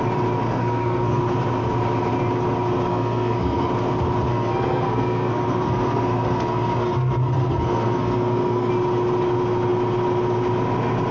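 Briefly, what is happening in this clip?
McCormick X4-60 tractor running steadily with its PTO-driven Zanon boom flail mower engaged, a constant engine note under a steady high whine.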